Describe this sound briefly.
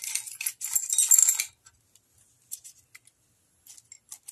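Small trinkets and beads clinking and rattling against a glass jar as a hand presses them in.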